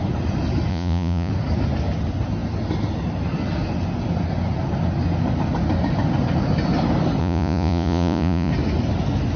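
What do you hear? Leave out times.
Canadian Pacific double-stack container train rolling past close by: a steady rumble of the well cars' wheels on the rails.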